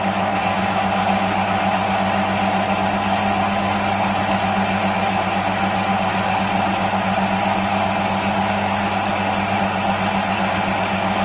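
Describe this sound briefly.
Small metal lathe running at a steady speed, its motor and gears giving a steady hum, while wet-and-dry abrasive paper is held against the spinning workpiece to dress it.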